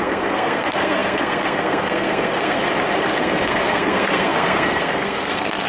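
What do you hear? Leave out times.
Steady outdoor hiss of wind and road noise on a wet street.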